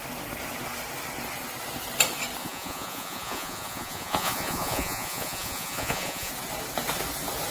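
Chicken pieces simmering in a pot of bubbling liquid, a steady low hiss. A wooden spatula stirs them, giving a few light knocks against the pan from about two seconds in.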